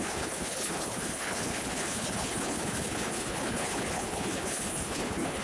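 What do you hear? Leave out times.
Steam-hauled wooden passenger train heard from an open carriage window: wheels clattering over the rail joints under a steady rushing noise.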